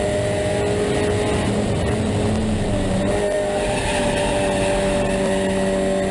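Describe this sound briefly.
Spec Miata race car's four-cylinder engine running hard at high, nearly steady revs, picked up by an onboard camera along with wind and road noise.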